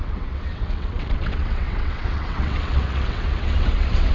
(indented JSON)
{
  "title": "cologne, barbarossaplatz, verkehrszufluss pfälzer strasse",
  "date": "2008-09-29 19:31:00",
  "description": "strassen- und bahnverkehr am stärksten befahrenen platz von köln - aufname morgens\nsoundmap nrw:",
  "latitude": "50.93",
  "longitude": "6.94",
  "altitude": "55",
  "timezone": "Europe/Berlin"
}